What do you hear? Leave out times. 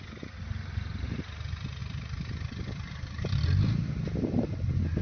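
Off-road 4x4's engine running at low revs while rock crawling.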